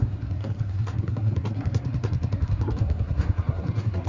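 Polaris 570 ATV's single-cylinder four-stroke engine running steadily as the quad rides along, a loud low throbbing rumble.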